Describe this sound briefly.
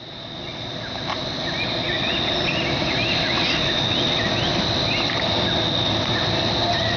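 Rural outdoor morning ambience fading in from silence: a chorus of small animal calls, short chirps repeating over a steady high drone and a continuous low chorus.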